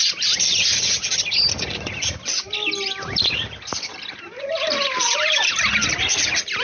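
A flock of budgerigars chirping and chattering together in a dense, continuous twitter, freshly fed. A few lower, wavering calls come through the chatter around the middle and again near the end.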